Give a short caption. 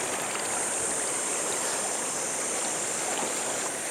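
Steady rush of a shallow river riffle flowing fast over stones.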